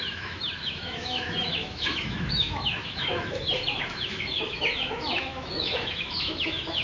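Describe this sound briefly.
A dense chorus of poultry birds chirping.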